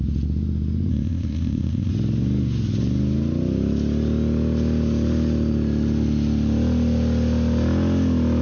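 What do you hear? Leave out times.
ATV engine running at low revs.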